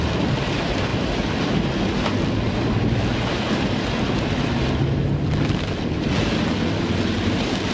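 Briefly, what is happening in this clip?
Heavy rain drumming steadily on a car's roof and windscreen, heard from inside the moving car, with the car's low running rumble underneath.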